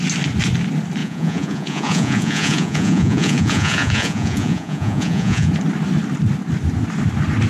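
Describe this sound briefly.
Wind buffeting the microphone in a constant low rumble.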